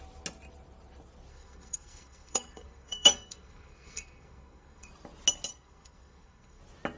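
A metal teaspoon and china teacups and saucers clinking: a scatter of separate bright clinks from stirring and handling the cups, the loudest about three seconds in, a pair about five and a half seconds in and another pair near the end.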